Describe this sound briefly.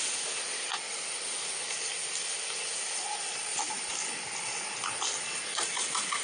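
A steady high-pitched hiss.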